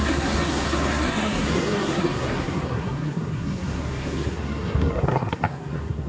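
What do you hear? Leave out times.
Scania diesel engine of a 250 kVA generator set in a super-silent canopy, running steadily.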